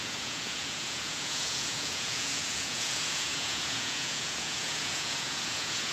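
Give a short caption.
Steady hiss of rain falling on a wet street, with a low hum of car engines underneath.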